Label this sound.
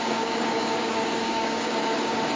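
CNC lathe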